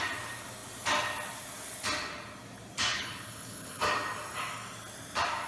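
Hand hammer striking hot metal on a forged steel sculpture, six blows about a second apart, each ringing briefly: the peening of a heated rivet.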